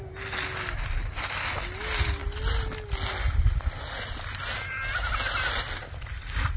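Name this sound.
voice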